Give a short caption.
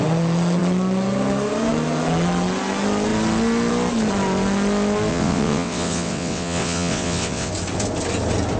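Rallycross race car engine under hard acceleration.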